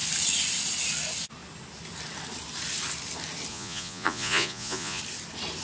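Curry gravy sizzling and bubbling in the pot just after water is added; the hiss cuts off suddenly about a second in. Then a wooden spatula stirs the thin gravy in a clay pot, with a couple of light knocks against the pot.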